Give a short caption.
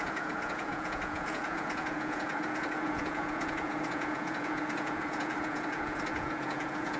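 Water-well drilling rig's engine and machinery running steadily, an even hum with no change in speed.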